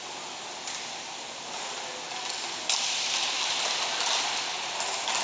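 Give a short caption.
Inline roller hockey play: the hiss of skate wheels rolling on the rink floor with hockey sticks clacking.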